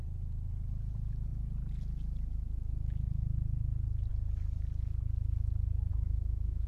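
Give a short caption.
Low steady rumble of wind and water around a kayak.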